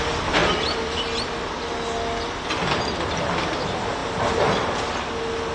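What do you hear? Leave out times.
Aerial ladder truck's engine running steadily, with a low tone that comes and goes several times and a few sharp knocks and clinks.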